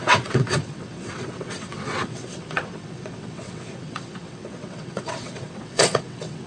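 A Mac Mini's plastic casing being pressed shut and handled: scattered light clicks and rubbing, with a sharp click about six seconds in and a louder one near the end.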